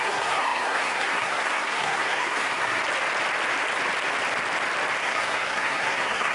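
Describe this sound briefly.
Audience applauding steadily.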